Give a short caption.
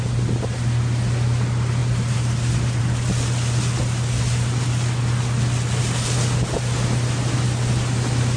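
Motorboat engine running at a steady cruising drone, with water rushing past the hull and wind buffeting the microphone in gusts.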